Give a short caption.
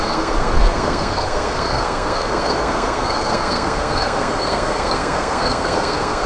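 Outdoor ambience.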